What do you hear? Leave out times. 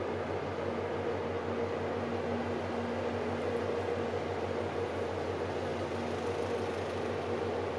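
Container ship's engines running with a steady low drone, a faint steady tone held above it.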